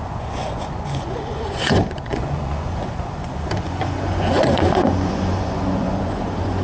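Sea-Lect TruCourse kayak rudder blade being swung up and down on its deploy line as it is tried out: one sharp clack about two seconds in, then a quick run of three clacks around five seconds in as the blade knocks into position.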